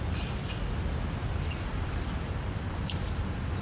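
Outdoor ambience: a steady low rumble, with faint high bird chirps near the end.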